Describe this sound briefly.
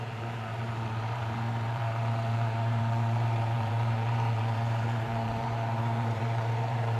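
Handheld pulse-jet thermal fogging machine running steadily while spraying anti-mosquito insecticide fog, a low droning hum that slowly grows louder.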